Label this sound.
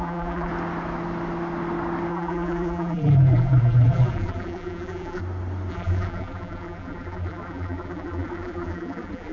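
car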